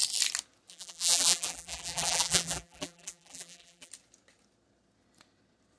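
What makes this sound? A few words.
foil wrapper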